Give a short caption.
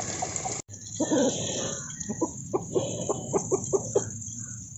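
Chicken pieces deep-frying in hot oil, a steady sizzle.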